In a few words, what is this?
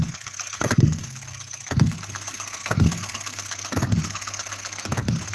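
model engine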